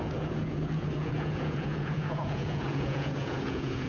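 Rolls-Royce Merlin V12 piston engines of a Spitfire Mk Vb and a Hurricane Mk IIc flying past together, a steady low propeller-aircraft drone.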